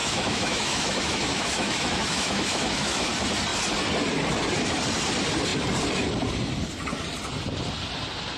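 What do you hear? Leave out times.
Pakistan Railways ZCU-20 diesel-electric locomotive and its passenger coaches passing close by at speed.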